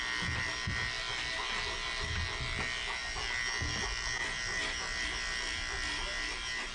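Electric dog-grooming clippers with a No. 7 blade buzzing steadily as they shave through a Newfoundland's thick belly coat, with a few soft low thumps.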